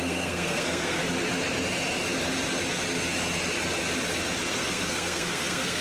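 Airbus A400M's four turboprop engines and eight-bladed propellers running steadily as the aircraft taxis.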